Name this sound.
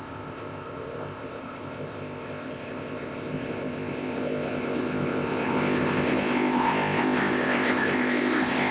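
passenger train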